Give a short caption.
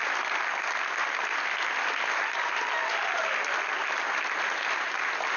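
Wedding guests applauding steadily.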